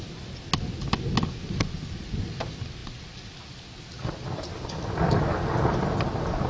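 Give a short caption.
Steady rain with drops ticking close by, and thunder.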